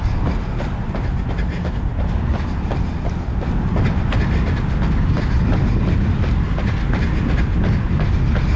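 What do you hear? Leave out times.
A runner's footfalls in a quick, even rhythm over a steady low rumble.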